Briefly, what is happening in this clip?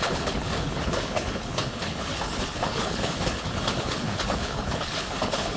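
Passenger train coaches running along the track, heard from an open door: wheels rumbling and clattering over the rails, with a dense rush of noise.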